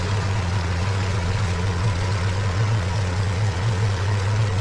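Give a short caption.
A heavy engine running steadily at a constant speed, a deep unchanging hum for the whole stretch.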